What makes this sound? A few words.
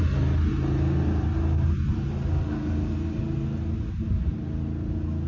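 SUV engine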